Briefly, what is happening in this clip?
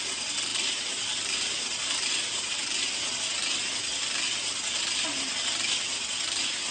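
Segmented weighted hula hoop spinning around the waist, its weighted ball running round the track with a fast, steady rattling.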